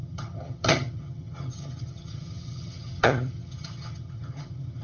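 Two short, sharp knocks about two and a half seconds apart as small objects are set down on a tabletop, over a steady low hum.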